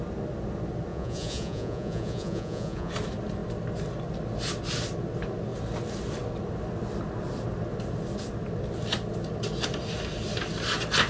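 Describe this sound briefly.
Handling of a vinyl record's cardboard jacket and paper sleeves: scattered rustles, taps and clicks.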